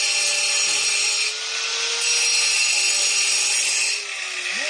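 Handheld power cutter cutting on a construction site, a steady whining grind that eases off briefly twice, about one and a half seconds in and again near the end.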